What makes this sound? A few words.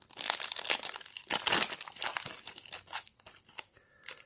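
foil wrapper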